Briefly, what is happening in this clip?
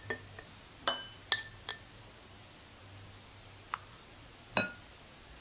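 Glass clinking as a glass pouring jug knocks against the rim of a glass jar and a wooden spoon is wiped along its spout.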